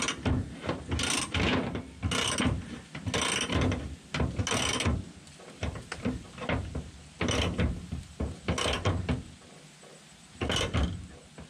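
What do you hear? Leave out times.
Metal-on-metal work on the U-joints of a double cardan driveshaft.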